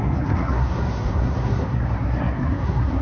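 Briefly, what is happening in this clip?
Wind buffeting the microphone outdoors: a steady low rumble with no distinct events.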